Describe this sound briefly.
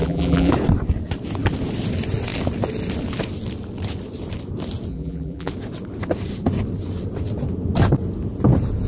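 Footsteps and scuffing on dry ground while an extension cord is handled.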